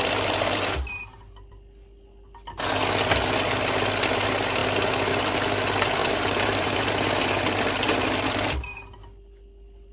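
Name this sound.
money counter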